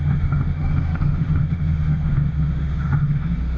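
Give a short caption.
Motorcycle engine running steadily while riding at low speed.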